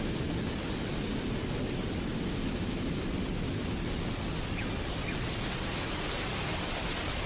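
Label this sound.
wind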